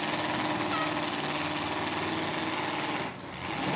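Engines of several full-size demolition derby cars running loud and steady as the cars maneuver, with a brief drop in level about three seconds in.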